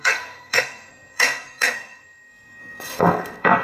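A hammer gently tapping the steel axle of a Bafang 500W geared hub motor four times, each a sharp metal-on-metal knock with a brief ring, driving the motor out of its hub shell. A rougher rustling clatter follows near the end.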